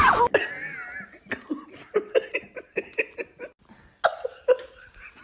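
People laughing in short bursts, with a loud water splash right at the start.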